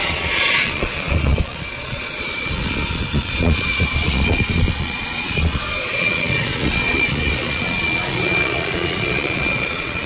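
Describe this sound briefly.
Handheld electric air blower running steadily with a high whine.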